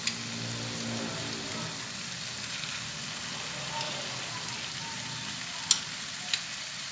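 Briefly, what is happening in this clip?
Sautéed garlic, onion and tomato sizzling steadily in an oiled wok as pieces of fried milkfish are laid in, with a few sharp clicks of the metal spatula against the pan.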